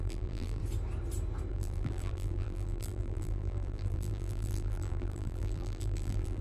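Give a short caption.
Boxer dogs playing on artificial turf, their collar tags jingling with scattered small clicks, over a steady low machine hum.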